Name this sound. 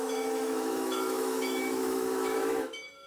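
train whistle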